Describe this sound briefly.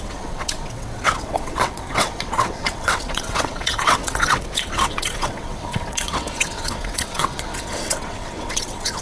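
A person eating: chewing and biting with many small wet mouth clicks and occasional crunches.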